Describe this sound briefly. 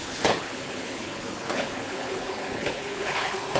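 Canister vacuum cleaner running steadily with a faint hum while its wand is pushed over a rug. Now and then there is a sharp knock or bump.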